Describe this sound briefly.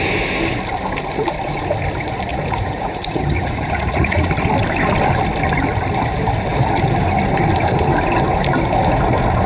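Underwater sound heard through a camera housing.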